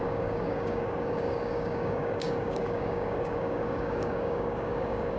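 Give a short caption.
A steady electric fan-like hum with a constant tone, and a few faint clicks of the vinyl-wrapped plastic trim being handled.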